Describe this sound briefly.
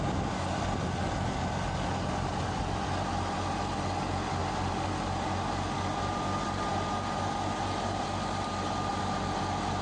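Old Fiat 480 tractor's diesel engine running steadily while driving a wheat thresher, a continuous mechanical din with a low firing beat.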